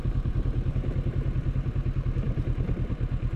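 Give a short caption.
Kawasaki Z650 motorcycle engine running steadily at low revs while the bike rolls along a gravel dirt track.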